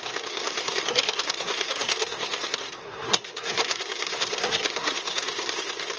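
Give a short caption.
1959 Friden SFD Flexowriter electric typewriter: its motor hums steadily while a few keys are struck one at a time.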